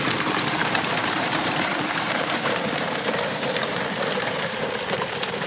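Battery-powered Kawasaki ride-on toy ATV driving over gravel: its plastic wheels crunching and crackling on the stones, with a steady hum from its electric drive motor.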